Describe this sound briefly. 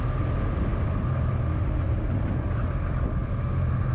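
Motorcycle engine running steadily at cruising speed on an even paved road, heard from an on-board camera, with wind noise. The engine note holds level throughout.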